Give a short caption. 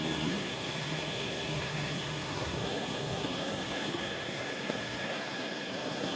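A YS-11 twin turboprop (Rolls-Royce Dart engines) taking off and climbing away.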